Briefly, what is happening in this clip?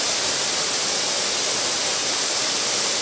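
Small waterfall splashing over a stone weir into a pool below: a steady, even rush of falling water.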